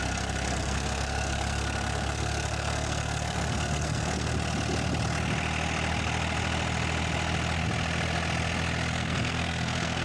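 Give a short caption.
Mahindra tractor's diesel engine running steadily.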